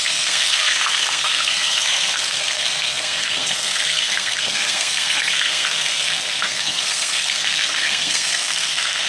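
Thin potato slices deep-frying in hot oil in a wok: a steady sizzle with fine crackling as the moisture in the freshly added slices boils off.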